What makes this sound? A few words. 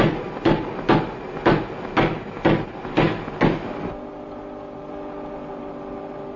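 machine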